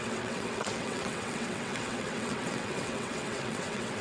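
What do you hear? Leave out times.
Scattered light clicks and taps of a small screwdriver and plastic model-truck parts being handled on a workbench, over a steady background hum.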